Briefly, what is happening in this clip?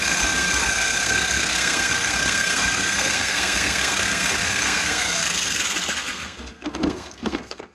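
Electric drum drain auger running steadily.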